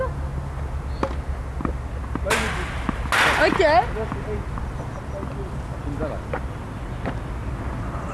Quatre joueurs sur les courts de tennis près de la courbe de la RD991 assez fréquentée, impulsions sonores des frappes de balles. Enregistreur ZoomH4npro posé à plat au sol.
Auvergne-Rhône-Alpes, France métropolitaine, France, 28 June 2022, 17:15